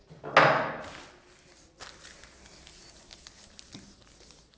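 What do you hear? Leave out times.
A felt duster rubbing across a whiteboard, erasing it in soft, continuous strokes with small taps.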